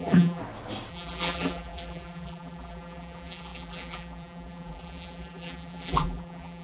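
A hide being worked off a hanging beef carcass by hand and knife: soft cutting, pulling and squishing of skin from meat, broken by a few dull knocks, the loudest about half a second in and another near the end.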